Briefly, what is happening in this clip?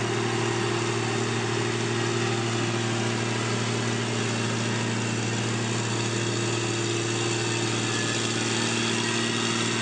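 Dresser motor grader's diesel engine running steadily at an even low pitch while its blade spreads dirt.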